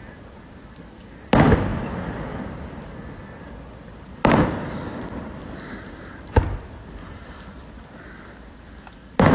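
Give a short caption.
Distant aerial fireworks shells bursting.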